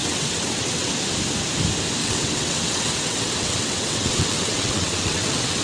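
Waterfall, water falling and splashing in a steady, even rush of noise.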